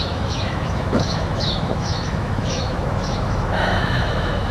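Outdoor ambience: a small bird chirps over and over above a low, steady rumble. About four seconds in, a short steady tone sounds for roughly a second.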